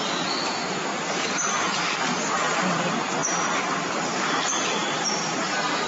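Outdoor forest ambience: a steady background hiss with short, high bird chirps that drop slightly in pitch, coming every second or so, and a few faint clicks.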